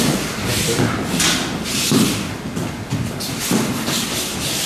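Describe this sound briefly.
Bare feet padding and sliding on tatami mats, with practice uniforms swishing and bodies landing on the mats in irregular thuds during a martial arts throwing demonstration.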